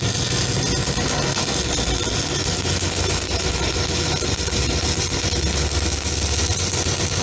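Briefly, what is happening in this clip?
Shielded metal arc (stick) welding: the electrode's arc burning with a steady hiss.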